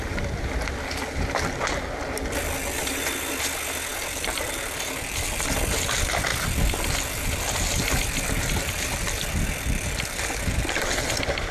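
Marin Bobcat Trail 5 hardtail mountain bike riding a dirt singletrack: tyres rolling over dirt under a steady low rumble, with scattered clicks and rattles from the bike over rough ground. The rattling is busiest about six seconds in, after a quieter spell.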